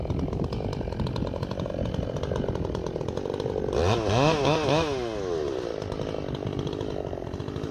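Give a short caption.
Two-stroke chainsaw cutting into a casuarina trunk.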